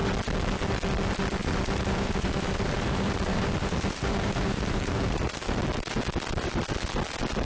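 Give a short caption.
Kawasaki KRR150's single-cylinder two-stroke engine running steadily near the top of its rev range at full speed, under heavy wind rush on the microphone.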